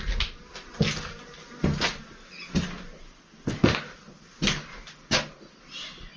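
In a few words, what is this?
footsteps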